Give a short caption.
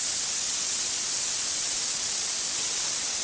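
Steady, loud hiss of water spraying in a truck-wash gantry.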